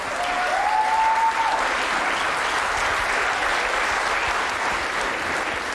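Studio audience applauding steadily, with a short rising whistle-like tone about half a second in.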